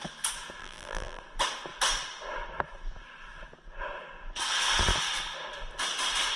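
Airsoft gunfire in an indoor arena: scattered sharp snaps and cracks, with a louder, longer burst of noise about four and a half seconds in and another shortly before the end.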